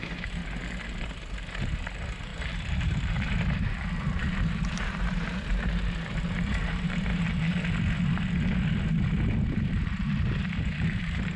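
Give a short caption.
Mountain bike rolling over a dirt forest trail, picked up through a handlebar-mounted camera: a continuous rumble of tyres and rattling frame, with a few sharp clicks.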